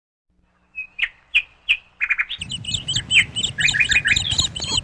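Birds chirping: silence for about the first second, then a few short, separate chirps, and from about two and a half seconds many birds calling at once over a low background rumble.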